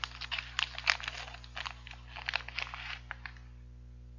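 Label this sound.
plastic wrapper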